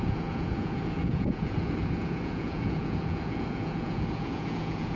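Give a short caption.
Siemens Desiro diesel multiple unit running steadily while shunting.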